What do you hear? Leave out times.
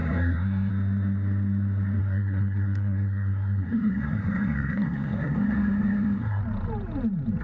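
Radio-controlled model lobster boats' motors running at a steady pitch that steps up and down.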